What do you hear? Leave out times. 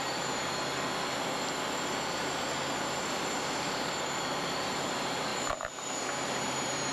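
Cabin noise of a Bristell light sport aircraft in level flight: the piston engine and propeller droning steadily under a wash of airflow noise.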